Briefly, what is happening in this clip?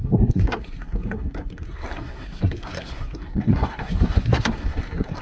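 Wind rumbling on the microphone over water lapping at a small wooden boat, with scattered knocks and clicks from fishing line and catch being handled on the planks.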